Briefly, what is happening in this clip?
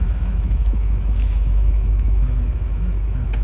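Steady low rumble of wind and road noise on the microphone of a moving bicycle.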